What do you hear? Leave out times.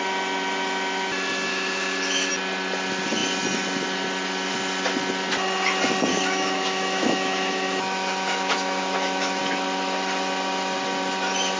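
Gravity-feed air spray gun spraying finish: a steady hiss of compressed air over a constant mechanical hum, with scattered small clicks and knocks.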